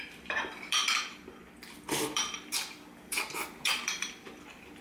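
Metal cutlery clinking and scraping on a ceramic plate and a small glass bowl of chicken broth: a dozen or so short, sharp clinks, irregularly spaced.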